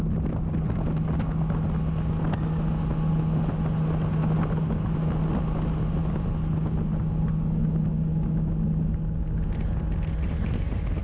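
Outboard engine of a Nitro Z20 bass boat running at speed: a steady low drone, with wind rush on the microphone and water noise. The engine's steady tone drops away about nine seconds in.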